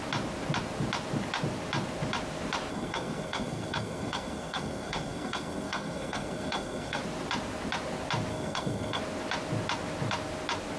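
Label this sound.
ticking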